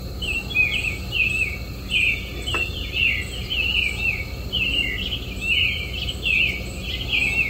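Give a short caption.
A small bird chirping rapidly and repeatedly over a low, steady background hum.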